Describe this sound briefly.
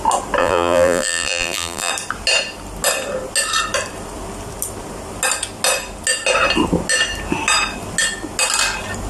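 Spoon and fork clinking and scraping against a dinner plate while eating, in an uneven run of short clicks.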